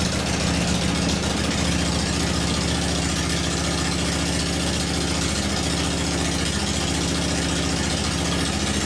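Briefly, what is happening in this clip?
Briggs & Stratton Vanguard V-twin engine with no muffler, catching right away and running loud and steady on its open exhaust pipes.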